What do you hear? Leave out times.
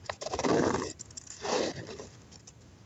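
Plastic spirograph gear rattling along the toothed ring as a pen drives it round, the pen scratching on paper.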